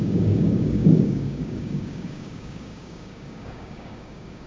No., Fuqun Street, Xiangshan District, Hsinchu City, Taiwan - August Thunderstorm
A summer thunderstorm moves through the Fuqun Gardens community. Leaves are blown around by wind gusts, and occasional birds and vehicles are heard. Recorded from the front porch. Stereo mics (Audiotalaia-Primo ECM 172), recorded via Olympus LS-10.